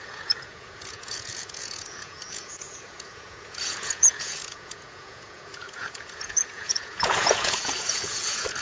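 Water sloshing and splashing against a kayak in three short bursts, the loudest near the end, with a few faint clicks between.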